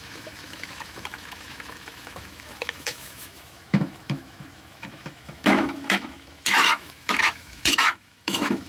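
Vegetables and pork liver frying with a faint sizzle, then, from about four seconds in, a metal spatula stirring and scraping them in the pan in short strokes about one a second.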